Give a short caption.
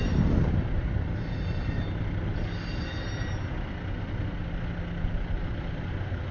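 Double-stack intermodal train of container well cars rolling past: a steady rumble of steel wheels on rail with a low hum, two louder swells, and short faint high wheel squeaks.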